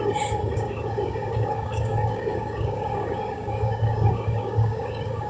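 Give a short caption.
Steady hum of a window air conditioner running.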